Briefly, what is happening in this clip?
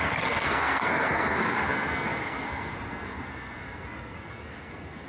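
A road vehicle passes close by.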